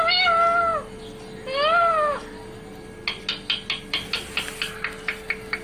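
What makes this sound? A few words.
parakeet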